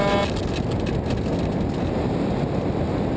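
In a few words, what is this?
RC glider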